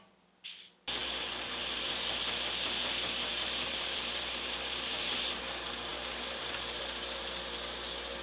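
A few knocks as the jig is set on the fingerboard radius sander, then about a second and a half in the sander switches on. It runs loud and steady, with a low hum, while it levels the fingerboard over the glued-in inlays.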